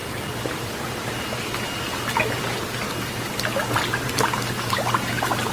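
Water splashing and dripping as a long-handled mesh dip net is swept through a shrimp tank and lifted out, water draining through the mesh, with the drips thickest from about three and a half seconds in. A steady low hum runs underneath.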